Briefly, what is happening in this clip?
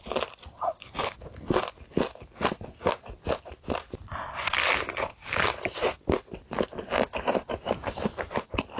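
Close-miked crunching and chewing as crispy fried chicken is bitten: many sharp crackly crunches with quieter chewing between them.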